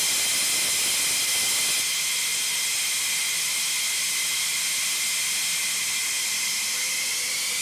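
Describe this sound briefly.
F-15 fighter jet's engines running at idle on the ramp: a steady loud hiss with a high turbine whine.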